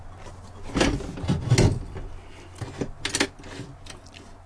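A few knocks and clunks from a heavy, solid fitting in a boat cabin being handled and set down, the loudest about two seconds in.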